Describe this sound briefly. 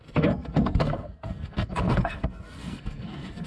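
Irregular clicks, knocks and rustles of a camera being handled and moved about under a car.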